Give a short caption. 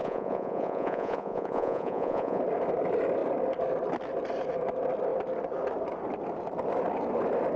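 Skateboard wheels rolling and scraping on rough asphalt blacktop, a steady gritty rumble with frequent small clicks and knocks from the board and trucks as the skater turns and spins.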